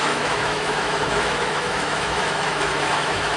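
Steady low background noise with a faint hum, unchanged throughout, with a few faint ticks right at the start.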